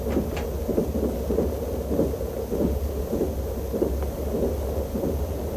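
Steady low rumble of a moving train, heard inside a dining car. A sharp clink of tableware comes right at the start, and a few faint clinks follow.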